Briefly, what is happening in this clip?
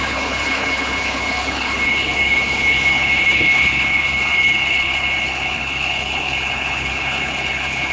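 Hartnett 13 hp petrol log saw with a 700 mm circular blade running steadily, its engine humming under a high steady whine.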